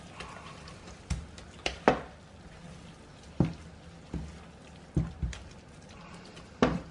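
A silicone spoon stirring a spinach and feta mixture in a non-stick frying pan, knocking against the pan about eight times at irregular intervals, over a low steady hum.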